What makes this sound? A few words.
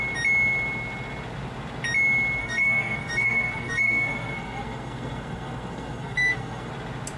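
oven timer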